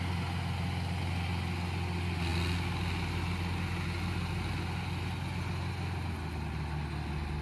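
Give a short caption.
Diesel engines of two tractors, a Massey Ferguson 7250 and a Mahindra, running while they pull against each other on a rope at full force.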